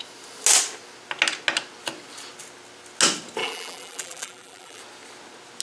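Sharp metal clicks and clinks of a screwdriver against a starter motor's end cover and screws: a loud click about half a second in followed by a quick run of lighter ones, then another loud click about two and a half seconds in followed by a few more.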